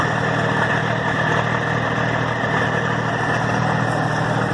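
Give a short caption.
1977 Peterbilt 359's diesel engine idling steadily, running again after years of sitting.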